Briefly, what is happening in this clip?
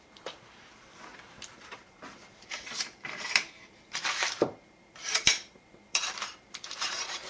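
Metal clicks, scrapes and clacks of an AR-15 being worked by hand as a Phase 5 Tactical ambidextrous charging handle is slid into the upper receiver and the rifle put back together.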